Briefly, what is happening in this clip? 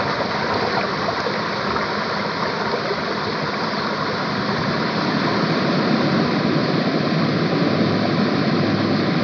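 Water cascading down a stepped stone waterfall, making a steady rushing sound.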